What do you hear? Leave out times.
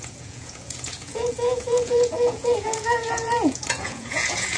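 Food sizzling in a metal wok while a metal spatula stirs and scrapes it, clacking now and then. Over it a baby monkey gives about four drawn-out, even-pitched calls.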